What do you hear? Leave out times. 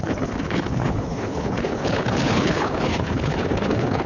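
Wind buffeting the microphone of a skier running downhill at speed, with the skis hissing and scraping over the snow.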